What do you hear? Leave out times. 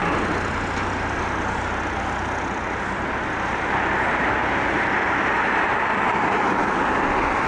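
Street ambience of road traffic.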